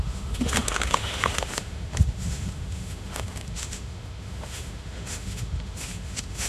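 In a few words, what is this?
splash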